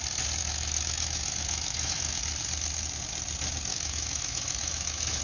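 Wisconsin V4 engine on a 1946 New Holland Model 76 baler running steadily under load, driving the baler as it takes in straw, with an uneven low pulsing.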